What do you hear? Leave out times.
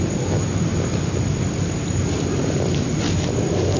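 A steady high-pitched whine, with faint scrapes of a slotted steel spoon stirring vegetables in a kadai.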